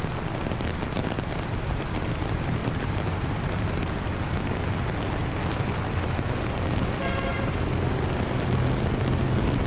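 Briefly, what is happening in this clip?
Steady rain falling on the street, an even hiss throughout.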